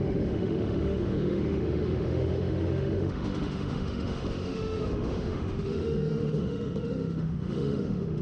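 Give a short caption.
Trail motorcycle engine under way, revving up through the gears.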